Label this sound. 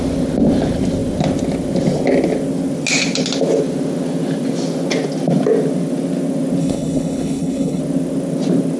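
handling noise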